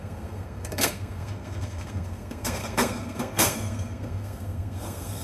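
Oven door being opened and handled: a few sharp clicks and knocks, the first about a second in, over a steady low hum.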